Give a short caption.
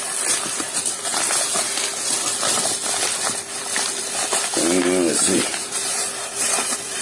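Plastic mail packaging being handled and torn open by hand, crinkling in scattered rustles and sharp crackles.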